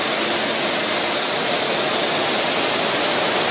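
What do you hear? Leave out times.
Haineng stone bridge saw's blade cutting through a stone slab with water spraying: a loud, steady grinding hiss.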